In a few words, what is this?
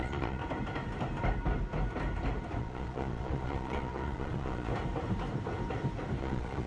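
conveyor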